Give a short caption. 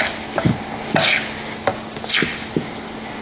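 Tesa harness tape being pulled off its roll and wrapped around a wire splice: a string of short, irregular rasping peels and small clicks. A faint steady hum runs underneath.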